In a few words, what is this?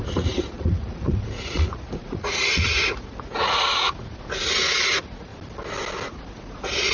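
barn owl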